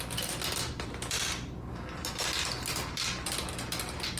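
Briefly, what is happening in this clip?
Turing Tumble marble computer running: small red and blue balls rolling down its plastic board, flipping its plastic bits and gears and dropping into the collecting trays. The result is a rapid, irregular clatter of clicks, broken by a few short pauses.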